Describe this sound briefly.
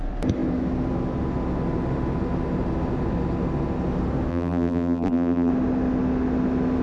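Backhoe loader's diesel engine running steadily, heard from inside the cab while the machine works.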